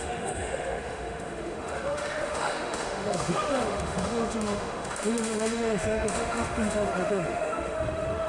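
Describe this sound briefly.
Volleyball play in an echoing sports hall: spectators' and players' voices throughout, with ball strikes.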